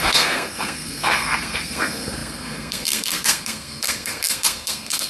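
New rubber windshield moulding being pressed into place by hand while the backing of its double-sided tape is pulled out: a couple of scratchy rubs, then a quick run of about a dozen short, sharp scratchy sounds starting about two and a half seconds in.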